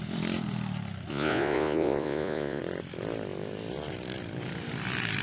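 230 cc dirt bike engines racing. About one and a half seconds in, one engine's pitch rises and falls as it revs hard, then the engines run steadily, getting louder near the end as a bike passes close.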